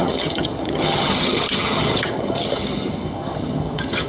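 Pages of a small paperback guidebook being leafed through and a card deck handled: soft paper rustling with a few small sharp clicks, the sharpest a little under two seconds in.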